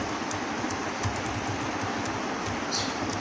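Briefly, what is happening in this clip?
Computer keyboard keys clicking as a password is typed.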